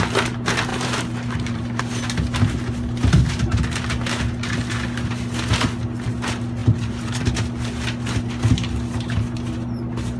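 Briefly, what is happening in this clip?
Puppies scrambling and wrestling on newspaper-covered floor: irregular crinkling and rustling of paper and scratching of paws, over a steady low hum.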